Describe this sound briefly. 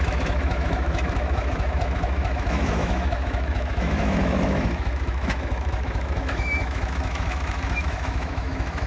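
Tractor engine idling steadily, a constant low hum.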